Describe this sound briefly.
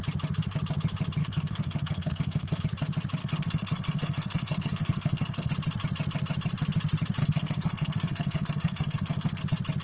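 Villiers WX11 stationary engine running steadily on its own, a fast even beat throughout. It has been running again since a rebuild with new main bearings and small end, and its big end bearing still needs renewing.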